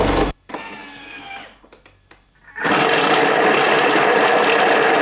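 Thermomix TM6 food processor chopping halved onions, garlic and celeriac at speed 5: its blade and motor run with a steady whirr that starts about three seconds in and lasts roughly three seconds.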